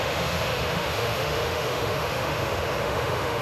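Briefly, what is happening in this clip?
Jet engines of a Boeing 737-800 (CFM56-7B turbofans) running as the airliner taxis past, a steady whine over a rumble.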